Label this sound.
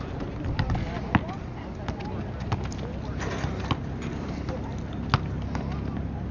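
crowd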